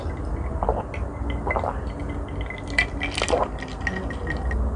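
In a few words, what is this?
drinking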